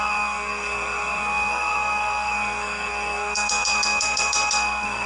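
Vintage Sunbeam stand mixer running at high speed, its beaters whipping egg whites for meringue with a steady motor whine. About three and a half seconds in comes a quick run of about eight light clicks, close together.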